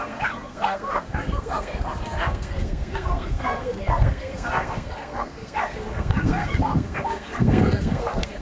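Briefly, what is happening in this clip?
A dog barking and yipping repeatedly, with people talking.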